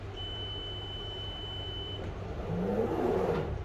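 Door-closing warning tone of a London Underground 2009 Stock Victoria line train, a steady high beep lasting about two seconds, then the train pulling away: the traction motor whine rises in pitch and the running noise grows louder from a little past halfway.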